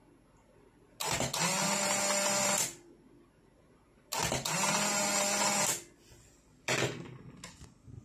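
Polaroid SX-70 Land Camera test-fired twice. Each time the shutter clicks and the camera's motor and gear train run with a steady whine for about a second and a half, then stop. A single sharp click follows near the end.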